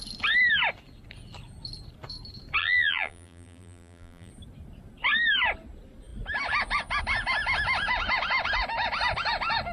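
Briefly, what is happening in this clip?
Bird calls.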